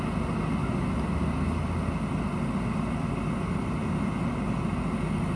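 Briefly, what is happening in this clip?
JCB backhoe loader's diesel engine running steadily at low revs, its note shifting slightly a couple of times as the backhoe arm is worked.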